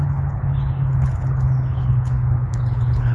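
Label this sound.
pouring water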